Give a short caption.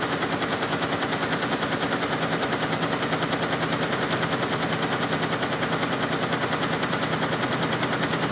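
Tajima 20-head embroidery machine stitching, its needles hammering up and down in a rapid, steady, even clatter.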